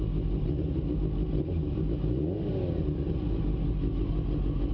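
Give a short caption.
2003 Suzuki GSX-R1000 K3's inline-four engine idling steadily while the bike stands still, heard close up from an onboard camera.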